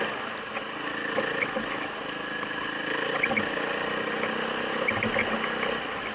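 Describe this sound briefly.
Dirt bike engine running as it is ridden along a snowy forest track.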